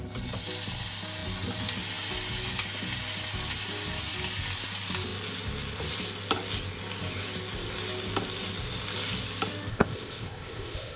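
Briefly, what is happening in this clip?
Sliced onion and bacon sizzling in hot olive oil in a frying pan, stirred with a wooden spatula.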